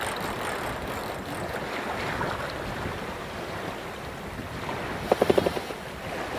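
Wind buffeting the microphone over choppy lake water slapping against a boat, a steady rushing noise. About five seconds in comes a quick run of a few sharp clicks, and near the end a short whistling tone that bends up and down in pitch.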